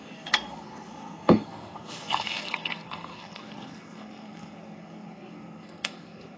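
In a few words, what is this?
moka pot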